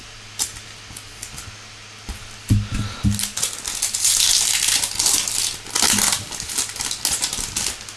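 Topps Chrome baseball card pack wrapper being torn and peeled open by hand, crinkling from about three and a half seconds in until shortly before the end. A few soft thumps come about two and a half seconds in, before the crinkling starts.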